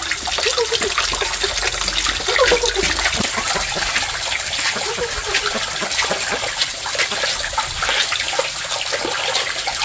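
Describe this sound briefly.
Water running and splashing into plastic basins while fish are washed.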